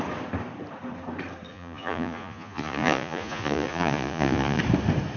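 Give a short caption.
Earth and rock dumped off a cliff top by an excavator, tumbling down the rock face with a rumble and repeated crashes.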